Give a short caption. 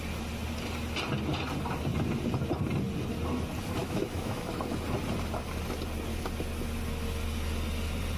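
Tata Hitachi EX215LC crawler excavator's diesel engine running steadily under digging and loading work. Rocks clatter and knock several times, as the bucket digs into the loose rock pile and dumps its load into the steel tipper body.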